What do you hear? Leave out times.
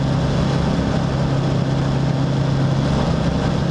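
Rans S-6S Coyote II light aircraft's engine and propeller droning steadily in cruise, heard from inside the cockpit as a low, even engine hum under rushing air.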